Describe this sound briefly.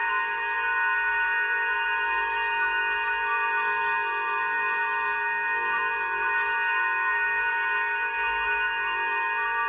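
A steady drone of many held tones sounding together, with no change in pitch or loudness, and a few faint clicks scattered through it.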